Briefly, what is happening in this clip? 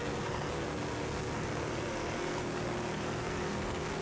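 Off-road motorcycle engine running under way on a dirt trail, its pitch rising and falling gently with the throttle, over a constant rushing noise.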